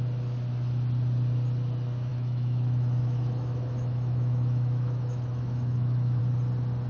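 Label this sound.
hum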